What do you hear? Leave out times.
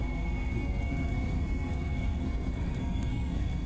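Helicopter cabin noise in flight: a steady, loud low rotor and engine rumble with a thin, steady high turbine whine.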